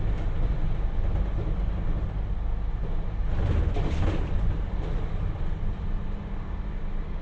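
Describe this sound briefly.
Onboard running noise of a JR Hokkaido 721 series electric multiple unit, heard inside the passenger car: a steady low rumble from the wheels and running gear, with a few sharper knocks.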